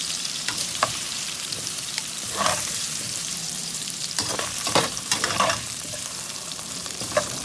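Hot cooking oil sizzling in a kawali (wok) as fried potato and carrot pieces are scooped out with a metal spatula and a wire-mesh strainer. Short scrapes and knocks of metal against the pan come every second or so, busiest near the middle.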